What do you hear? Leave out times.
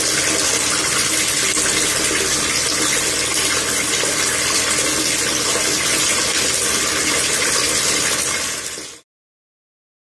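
Spring water pouring in a steady stream from a pipe outlet in a concrete wall and falling onto stones below.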